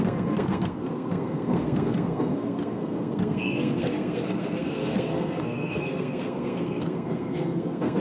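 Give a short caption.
R188 subway car running on elevated track.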